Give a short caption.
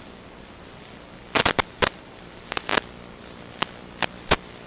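Irregular short crackles and pops of radio static over an otherwise near-silent hiss, from the drone's analog video link rather than any sound on the beach.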